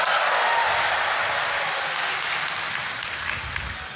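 A large audience applauding, fading away over a few seconds, with a few last scattered claps near the end.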